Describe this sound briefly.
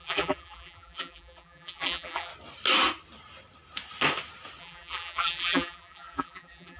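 Sellotape being pulled off the roll in short tearing strips, several times.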